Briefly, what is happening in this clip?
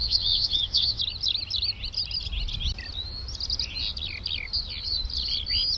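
Many small birds chirping and twittering, with short, high notes overlapping thickly and never pausing.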